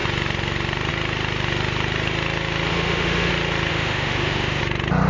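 Gas-engine DeWalt 3025 pressure washer (3,000 psi, 2.5 gpm pump) running steadily with the hiss of its high-pressure spray, working again after the no-pressure fix. The spray hiss cuts off near the end while the engine keeps running.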